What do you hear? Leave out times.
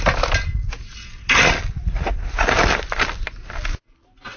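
Steel shovel blade scraping and striking into rocky rubble and gravel, an uneven run of sharp scrapes and clinks of stone.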